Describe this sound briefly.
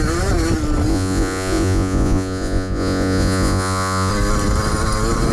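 Small two-stroke dirt bike engine, a Yamaha DT 50, buzzing as it is ridden, its pitch rising and falling with throttle and gear changes.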